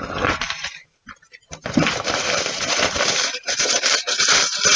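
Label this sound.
plastic bag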